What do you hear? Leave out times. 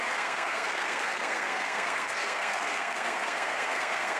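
A large football-stadium crowd applauding steadily, a dense unbroken sound of many hands clapping, saluting a player on his lap of honour.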